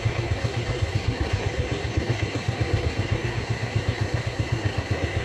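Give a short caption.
A small engine running steadily with a fast, even beat.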